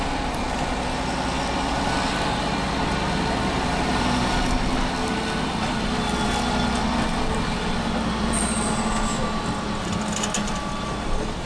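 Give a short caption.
Fendt 724 Vario tractor's six-cylinder diesel running steadily under load as it pulls a Grimme SE 150-60 potato harvester, with the harvester's running gear adding a clattering machinery noise and a few sharp clicks.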